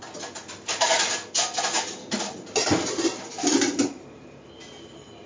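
Metal utensil scraping and knocking against a steel cooking pot in a run of harsh scrapes, stopping about four seconds in.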